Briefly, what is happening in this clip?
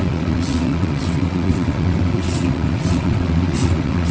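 Knife peeling strips of skin off a white daikon radish.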